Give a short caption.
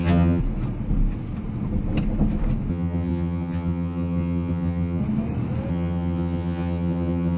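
Wheel loader's diesel engine running steadily, heard from inside the cab.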